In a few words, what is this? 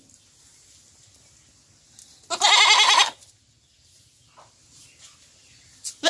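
goat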